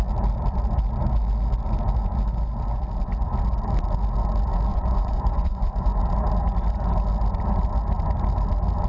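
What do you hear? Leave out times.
Steady wind rush and road rumble on the microphone of a camera riding along on a moving bicycle, deepest at the low end and unbroken throughout.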